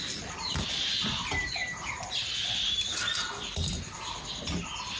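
A few light, sharp clicks as sliced chilli pieces fall into an empty metal wok, over quiet outdoor ambience with faint birds chirping.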